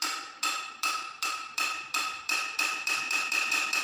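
A metal spoon tapping repeatedly on a metal drinking bottle, each strike ringing with the same clear pitch. The taps come about two or three a second, quicken to four or five a second in the middle, then slow again.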